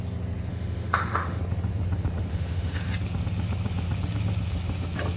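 Steel ladle in a steel kadai of simmering onion gravy: one sharp knock about a second in and a few light scrapes and clinks later, over a steady low hum.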